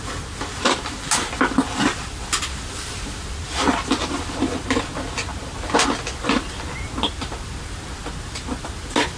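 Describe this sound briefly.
Scattered small clicks and taps of multimeter test probes and fingers against the red plastic housing and wiring of an Eta Neptun vacuum cleaner.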